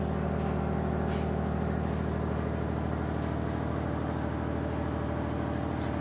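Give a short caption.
Passenger ferry's engine idling steadily, a deep, even hum that holds one pitch throughout.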